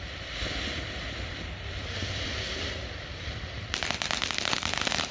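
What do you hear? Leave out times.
Ground fountain fireworks spraying sparks with a steady hiss.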